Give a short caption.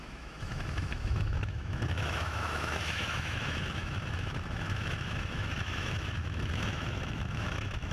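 Jump plane's propeller engine drone mixed with wind noise on the microphone.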